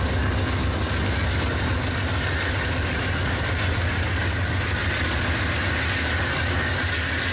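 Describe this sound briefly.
Amtrak passenger train passing: its GE Genesis diesel locomotives give a steady low rumble, and the double-deck Superliner cars roll by with wheel clatter over the rails.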